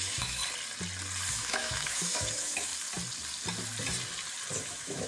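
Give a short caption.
Sliced onions sizzling as they fry in hot fat in a stainless steel pan, with a metal spoon clicking and scraping against the pan as they are stirred.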